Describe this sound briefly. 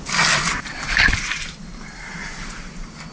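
Gloved hand rubbing and pressing loose earth mix onto an earthbag wall.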